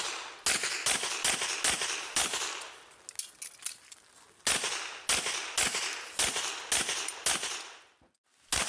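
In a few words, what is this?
handgun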